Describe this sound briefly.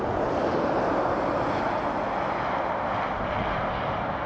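Motorway traffic.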